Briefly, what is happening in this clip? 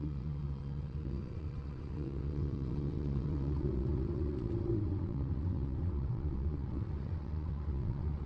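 Audi R8 V10 Spyder's 5.2-litre V10, heard from inside the cabin cruising at autobahn speed under road noise.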